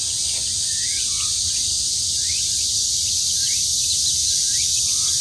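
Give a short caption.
Steady high-pitched chorus of cicadas.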